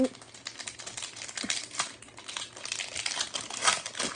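Foil wrapper of a Pokémon booster pack crinkling and tearing as it is pulled open by hand: a dense run of sharp crackling rustles, loudest near the end.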